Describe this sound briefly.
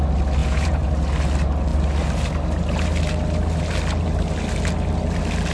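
Shallow pond water splashing and sloshing as a cast net is hauled in through it.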